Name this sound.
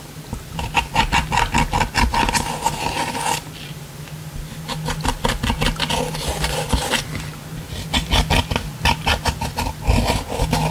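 eyeshadow scraping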